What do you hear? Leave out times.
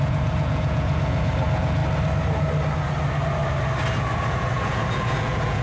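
EMD SW1500 switcher's diesel engine working as the locomotive pulls tank cars past.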